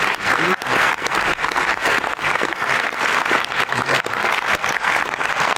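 Cinema audience applauding steadily, many hands clapping at once.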